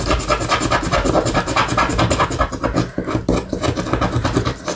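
Rapid, repeated scratching strokes of a scratch-off field on a paper challenge card being rubbed free.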